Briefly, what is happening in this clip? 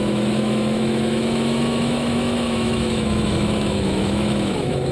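Dirt track race car's V8 engine at racing speed, heard from inside the cockpit, its pitch dropping as the driver lifts off for the turns and climbing again down the straights, several times over.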